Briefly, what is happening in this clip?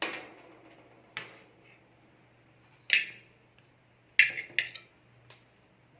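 Metal tongs clinking against a stainless-steel cold-plate pan and a serving plate as ice cream rolls are picked up and set down. The clicks come one at a time at an uneven pace, each ringing briefly, over a faint steady low hum.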